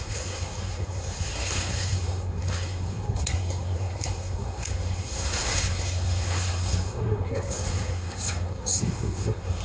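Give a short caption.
Sweet potato vines and leaves rustling as they are handled and pulled apart, with several sharp snaps or clicks scattered through it. A steady low hum runs underneath.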